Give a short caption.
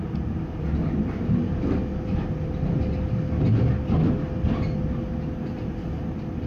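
Running noise of a TW6000 light-rail car at speed, heard from inside the car: a steady low rumble of wheels on track, with a thin steady whine and scattered sharp clacks as the wheels pass over the rails.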